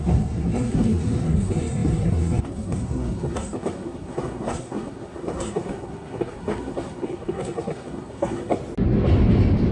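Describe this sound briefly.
A moving train's railcar wheels on the track.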